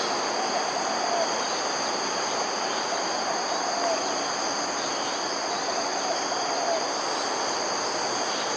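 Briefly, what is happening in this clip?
Steady insect chorus of several unbroken high-pitched drones over an even background hiss.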